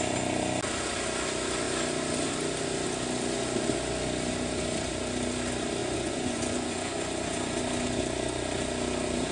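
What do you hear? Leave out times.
An engine or motor running steadily at an even speed, a constant hum with fixed tones and no change in pitch.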